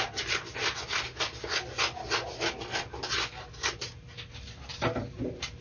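Handling noise from the covered phone: cloth or hands rubbing over the microphone in a quick run of scratchy strokes, with a few duller bumps about four and a half seconds in.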